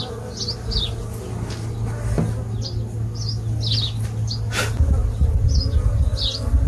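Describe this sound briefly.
Honeybees buzzing at an opened hive, a steady low hum, with many short, high chirps of small birds scattered throughout.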